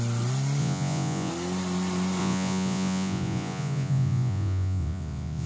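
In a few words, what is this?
car engine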